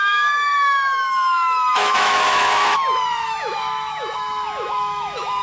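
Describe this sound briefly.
Several fire truck sirens sounding at once, loud: overlapping slow rising and falling wails and fast yelps, broken by a few short, very loud horn blasts.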